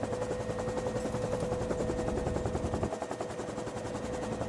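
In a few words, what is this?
minigun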